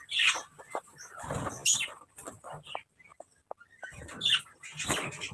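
Budgerigars chirping faintly and making a few short calls, with rustling and small clicks as a clay-pot nest box on a wire breeding cage is handled.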